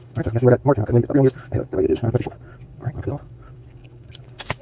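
A few sharp, short clicks from handling a small piece of brass stuffing tube, the loudest about four and a half seconds in, with a brief spoken "okay".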